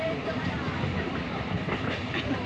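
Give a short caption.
Running noise of a moving train heard from inside the carriage: a steady rumble with many short knocks and rattles from the wheels and coach.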